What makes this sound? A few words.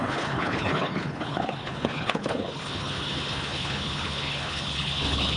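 hammer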